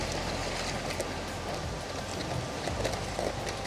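Steady beach ambience: an even hiss of wind and distant surf, with a few faint clicks as the filter holder is fitted onto the camera.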